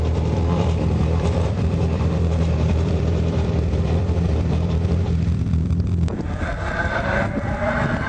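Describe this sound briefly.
Renault Clio R3 rally car's 2.0-litre four-cylinder engine running at a steady idle with rattling and clicking over the hum.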